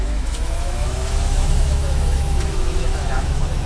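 Orion VII CNG city bus heard from on board: a steady low engine rumble, with a faint high whine that rises and falls.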